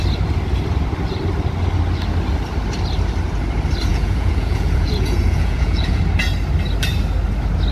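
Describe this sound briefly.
HAS-class diesel shunting locomotive running with a steady low engine rumble as it moves a KiHa 183 series railcar, with wheels clicking over the rails.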